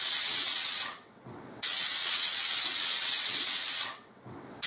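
Stovetop pressure cooker whistling: its weighted whistle valve vents steam in a steady, loud high hiss, the sign that the cooker is at full pressure. The hiss fades out about a second in, starts again abruptly, fades again about four seconds in, and starts once more near the end, as whistles are counted toward three.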